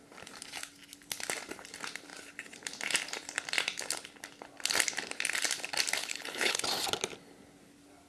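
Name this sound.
cellophane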